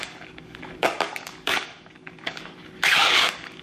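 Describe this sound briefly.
Black plastic meal tray handled on a stone countertop: crinkling and crackling with many small clicks and taps as its film lid is peeled back, over a faint steady low hum.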